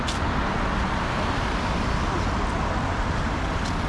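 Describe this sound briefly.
Road traffic on a town street.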